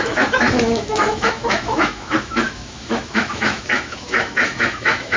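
Several ducks quacking, a dense chatter of short calls that settles into a quick steady run of quacks, about three a second, in the second half.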